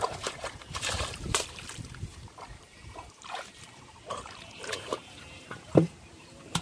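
Irregular splashes and sloshes of shallow paddy water as a large catfish thrashes in a person's hands and bare feet wade through it. A sharper knock about six seconds in is the loudest sound.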